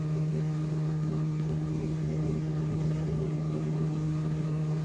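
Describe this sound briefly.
Motorboat engine running at a steady speed, a constant hum that does not change, with the rush of wind and water.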